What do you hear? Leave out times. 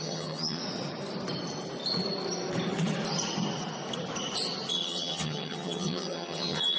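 Basketball shoes squeaking on the court floor during play: many short, high-pitched chirps at irregular intervals.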